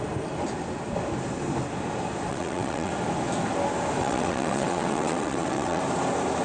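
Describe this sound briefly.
JR West 103 series electric train running on the track, its noise growing steadily louder.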